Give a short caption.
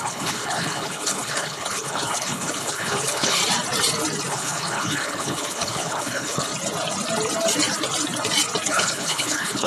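Fish curry simmering faintly in a pan on a gas stove: a soft bubbling hiss with a few small clicks.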